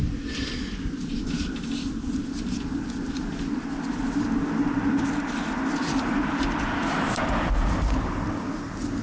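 Steady outdoor background hum, with a vehicle passing that swells in the middle and fades. There are scattered small clicks, and a thump about seven and a half seconds in.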